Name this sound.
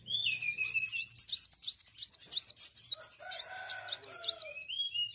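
sunbird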